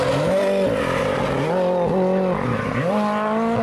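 M-Sport Ford Fiesta rally car's 1.6-litre turbocharged four-cylinder engine, revving hard and repeatedly dropping and climbing in pitch as the driver lifts and gets back on the throttle, about three times.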